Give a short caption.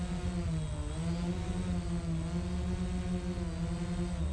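DJI Phantom quadcopter's motors and propellers buzzing close to the GoPro mounted on it, with a steady high whine above.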